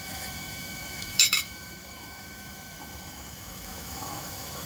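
Two quick, sharp clinks of a metal ladle against a cooking pot, about one and a half seconds in, over a steady faint background hum.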